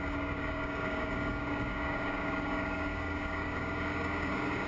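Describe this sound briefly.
Scottish Aviation Bulldog's four-cylinder Lycoming piston engine and propeller running steadily, heard from inside the cockpit through an aerobatic manoeuvre, its tone shifting slightly a few times.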